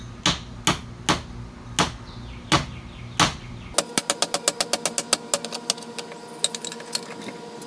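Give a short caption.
Sharp metallic clicks and snaps of end-cutting pliers gripping and pulling old finish nails out of painted wood trim.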